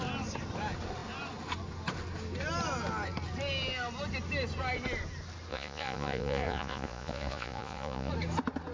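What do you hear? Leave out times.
Several skaters' voices calling out and chatting in the open.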